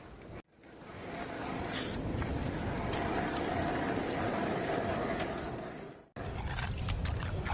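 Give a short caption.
Wind buffeting the microphone over open sea ice, a steady rushing rumble.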